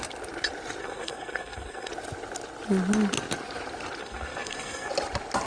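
A few light clicks and knocks of crockery and utensils being handled, a ceramic serving plate among them, over a faint steady hiss. A short murmur of a voice comes about two and a half seconds in.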